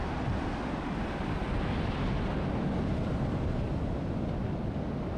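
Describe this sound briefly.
Ocean surf breaking and washing up the shore, a steady loud rush, with wind buffeting the microphone.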